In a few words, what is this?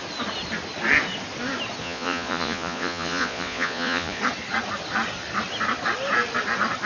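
duck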